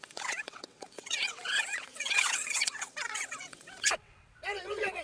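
Young people's high voices shouting and whooping in short, wavering spurts, with a single sharp knock about four seconds in.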